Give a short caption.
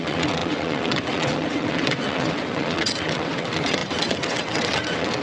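Old small square hay baler running behind a compact tractor: a loud, steady mechanical clatter with a faint steady engine hum under it.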